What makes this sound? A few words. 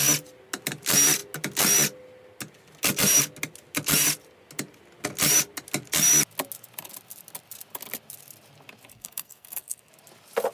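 metal tools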